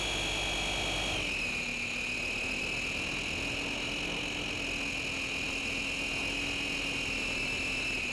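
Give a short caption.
Electric motor and propeller of a GWS Slow Stick radio-control plane, heard through the onboard camera, giving a steady high whine.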